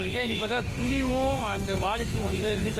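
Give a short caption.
A man talking over the steady noise of busy street traffic.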